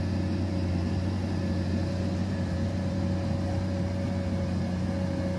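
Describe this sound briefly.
Komatsu PC210 excavator's six-cylinder diesel engine running steadily with a deep, even hum as the machine tracks through mud.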